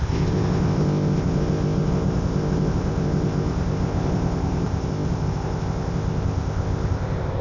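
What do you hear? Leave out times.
Go-kart engine running under throttle, heard from on board the kart, its pitch rising and falling repeatedly as the kart speeds up and slows.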